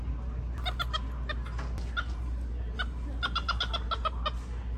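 Short, sharp animal chirps, some single and some in quick runs of three or four, thickest about three and a half to four and a half seconds in.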